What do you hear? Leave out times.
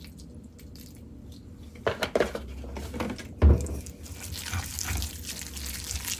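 Wooden pestle grinding and mixing minced sardine paste in a suribachi, the grooved Japanese mortar: a continuous scraping swish that builds and runs with only brief breaks.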